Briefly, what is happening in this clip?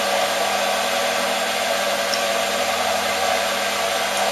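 Scattered clicks and a few sharp knocks of metal parts being handled and set up.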